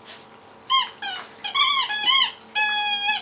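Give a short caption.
Labrador retriever puppies squealing and whining.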